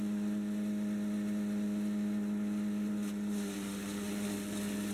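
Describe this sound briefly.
Caravaggi TRX50 high-speed chipper on a walk-behind tractor.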